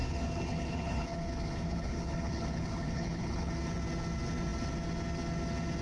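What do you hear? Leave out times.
Helicopter engine and rotor running steadily, heard from inside the cabin: an even drone with several constant tones over it.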